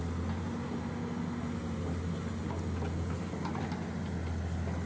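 Excavator's diesel engine running steadily, with a few faint knocks about two and a half to three and a half seconds in.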